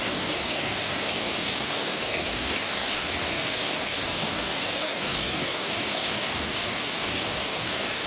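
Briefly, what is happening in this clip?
Heavy rain falling steadily onto paved ground, with water pouring off the roof eaves.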